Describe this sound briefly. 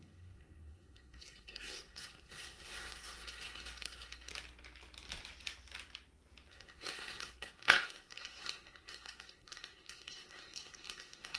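Plastic bag of shredded cheddar cheese crinkling and crackling in irregular bursts as it is handled.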